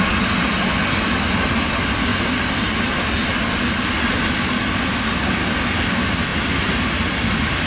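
A train of vintage passenger coaches rolling past, with a steady, even noise of wheels running on the rails.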